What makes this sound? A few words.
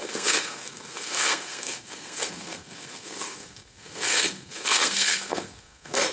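brushing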